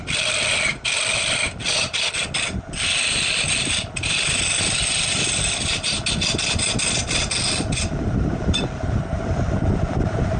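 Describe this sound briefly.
A turning tool cutting into a wood blank spinning on a lathe.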